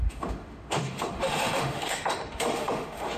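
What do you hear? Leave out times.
Electric arc welding on steel.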